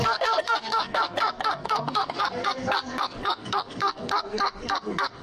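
Men laughing hard: a fast, unbroken run of high-pitched "ha"s, about four a second, each one falling in pitch.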